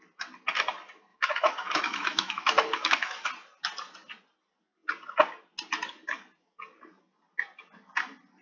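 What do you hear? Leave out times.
Computer keyboard typing in quick runs of keystrokes with short pauses between them.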